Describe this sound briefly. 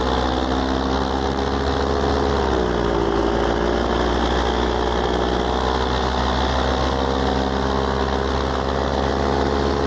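ScoutZero electric paramotor's motor and propeller running steadily in flight, a continuous hum with several pitches over a rushing hiss.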